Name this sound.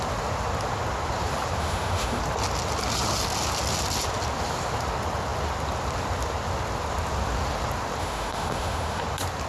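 match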